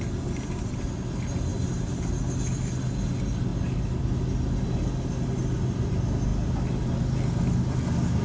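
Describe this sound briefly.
Freight train cars rolling past a grade crossing, heard from inside a stopped car as a steady low rumble.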